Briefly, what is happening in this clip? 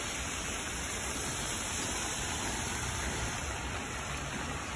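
Steady rain falling on pavement, an even hiss throughout.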